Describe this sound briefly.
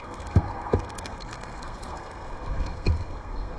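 Scattered sharp clicks and taps of a greenfinch pecking and husking seed from a dish on a wooden bird table, over a low outdoor rumble that swells and fades.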